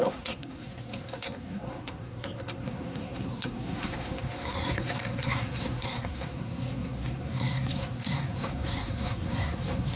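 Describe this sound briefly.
A hand grease gun worked on a heavy-truck driveshaft's new U-joints.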